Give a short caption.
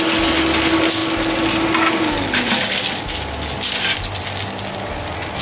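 Chicken wings sizzling in a little oil in a hot wok while metal tongs lift them out, with a few sharp clicks of the tongs.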